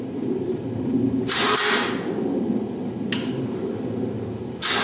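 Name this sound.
compressed air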